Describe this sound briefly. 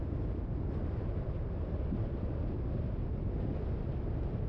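Steady low rumble of a car driving: tyre and road noise.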